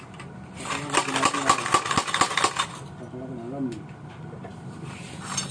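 Metal rod clattering and scraping inside a motorcycle muffler's steel body: a rapid run of metallic clicks and rattles for about three seconds, then much quieter.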